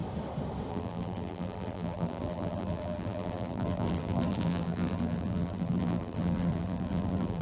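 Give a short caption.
Kawasaki C151 metro train running at speed, heard from inside the car.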